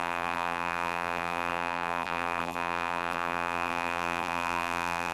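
Level crossing warning alarm sounding a steady high-pitched tone with a slight warble, signalling that the barriers are about to lower for an approaching train. Underneath it is a steady rushing noise.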